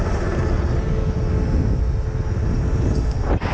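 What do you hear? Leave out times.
Wind rumbling on the microphone of an action camera on a moving rider in road traffic.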